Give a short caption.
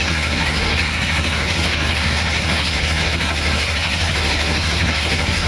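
Large band sawmill running steadily, its motor and blade giving a constant low hum with a rushing noise over it.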